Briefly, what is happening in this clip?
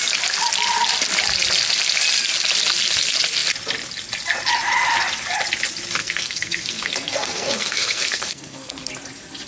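Turmeric-coated mud fish hitting hot oil in an iron kadai, a loud sizzle that begins abruptly as they go in. It settles into a steady crackling fry, with a metal spatula scraping and turning the fish in the pan.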